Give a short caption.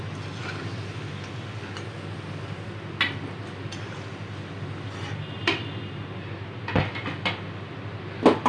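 A slotted steel spatula clinks and scrapes against an iron kadhai as fried koftas are scooped out of the hot oil, giving a handful of sharp knocks spread over the time. Under them runs a low, steady sizzle of frying oil.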